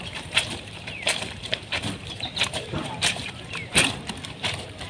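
Clothes being hand-washed in water: a rhythmic swish of wet fabric scrubbed together, about one stroke every two-thirds of a second. Faint bird chirps behind.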